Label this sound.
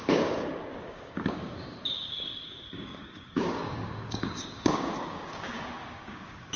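tennis ball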